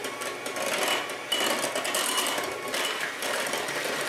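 KitchenAid electric hand mixer running steadily, its wire beaters churning wet banana muffin batter in a glass bowl.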